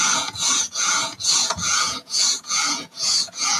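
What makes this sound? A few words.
sharpening stone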